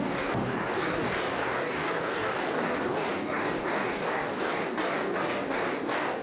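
Audience applauding: many hands clapping at once.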